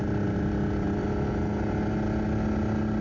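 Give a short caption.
Kawasaki Ninja RR 150's two-stroke single-cylinder engine running steadily under way, heard from the rider's seat.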